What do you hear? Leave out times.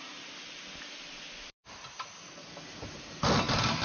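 Pneumatic air wrench running in rapid hammering bursts, driving home the bolts of a newly fitted rear shock absorber. There are three bursts.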